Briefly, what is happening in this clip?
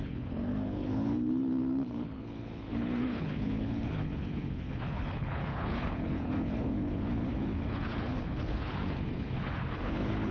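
Dirt bike engine running under load on the trail, the revs rising and falling with the throttle.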